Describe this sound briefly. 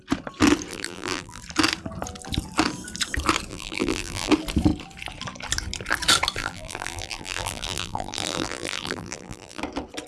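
Close-miked eating: the hard candy shell of sugar-coated strawberry skewers (tanghulu) cracking and crunching between the teeth, with wet chewing, in dense sharp crackles throughout.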